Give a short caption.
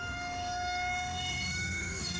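Whine of a foam-board RC F-18 model's electric motor and propeller in flight, one steady pitched tone that slowly rises and falls as the plane passes overhead.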